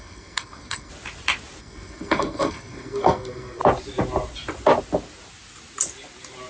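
Small plastic parts of a ring light kit being handled and unpacked: a string of irregular sharp clicks and knocks.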